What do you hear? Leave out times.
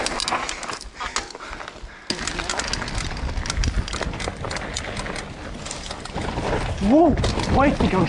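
Mountain bike ridden fast down a dirt forest trail: steady tyre noise on dirt and roots with constant clattering and rattling of the bike over bumps.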